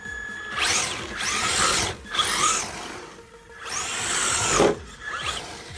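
Traxxas Ford Mustang GT RC car's electric motor and drivetrain whining in several bursts of throttle, each rising and then falling in pitch, over tyre noise on coarse asphalt.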